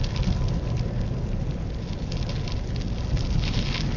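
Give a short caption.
Wind rumbling on the microphone, with a dense crackle over it.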